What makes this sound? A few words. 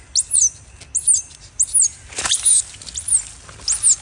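animal call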